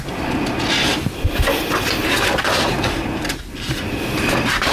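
Paper pages of a spiral-bound workbook being turned by hand: rustling and swishing of the sheets, with light handling noises.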